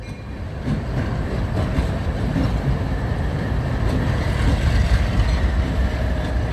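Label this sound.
train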